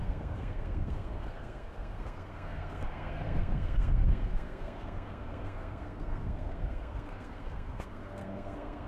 Lubiatowo, sandy path towards the beach - helicopter
a small, simple helicopter hovering over the beach. basically a few pipes, a seat, an engine and rotors. no cabin. looked as if someone build it on their own in their garage. but very cool sounding. sunbathers coming back from the beach.
Poland, 16 August 2015, 16:16